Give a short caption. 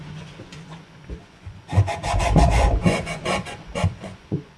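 A cloth rubbing finishing oil into the surface of a wooden wine box. The wiping goes in stretches.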